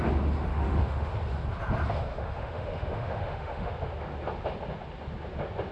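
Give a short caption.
Diesel train passing without stopping, wheels clattering over the rail joints over a low steady engine drone.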